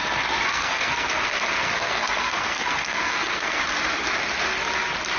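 A large crowd of schoolchildren and adults applauding in a school gym, with a few voices faintly mixed in; the clapping thins a little near the end.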